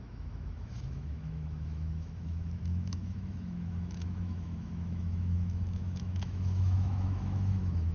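A low motor rumble builds over a few seconds, is strongest past the middle and eases off near the end, with scattered light snaps and rustles as cilantro stems are picked by hand.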